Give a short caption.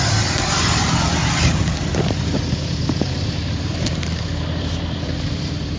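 High-pressure rinse jets of a touchless WashWorld Profile MAX car wash spraying the car, heard from inside the cabin over a steady low hum.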